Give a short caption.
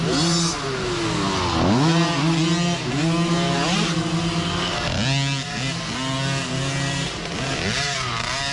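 Small youth dirt bike engines revving, several at once, their pitch climbing and dropping over and over with throttle and shifts.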